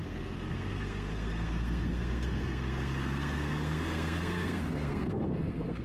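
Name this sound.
truck engine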